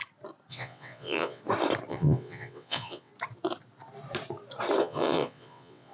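Close-up chewing and biting of pomegranate arils and orange segments, in irregular short bursts with scattered sharp clicks.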